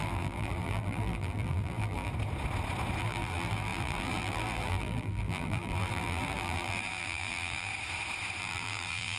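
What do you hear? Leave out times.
Freefall wind noise.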